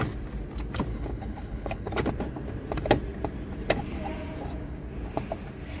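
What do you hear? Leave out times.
Plastic dashboard trim and its clips being handled and pushed into place in the dash opening: a run of irregular clicks and knocks over a steady low hum.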